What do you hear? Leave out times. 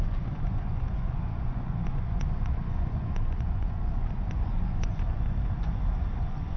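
A double-decker bus heard from inside on the move: the engine and road noise run steadily, with light rattling ticks from the bodywork.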